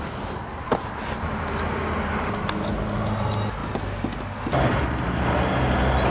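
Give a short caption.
Self-service petrol station sounds: a steady low engine-like hum with scattered clicks and knocks from the pay machine and the fuel nozzle.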